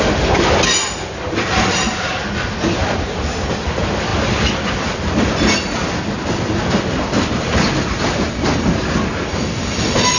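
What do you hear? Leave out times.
Freight cars loaded with lumber rolling past close by.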